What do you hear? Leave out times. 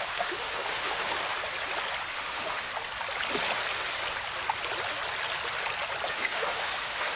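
Small waves lapping on a beach.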